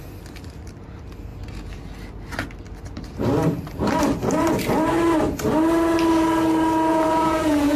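A person humming: a few short notes that rise and fall, then one long held note for about two seconds, dipping near the end. Before the humming there are quiet scrapes and a sharp click from a cutter slitting packing tape on a cardboard box.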